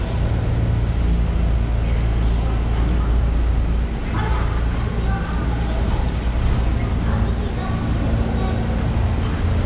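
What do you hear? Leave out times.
A steady low mechanical rumble and hum.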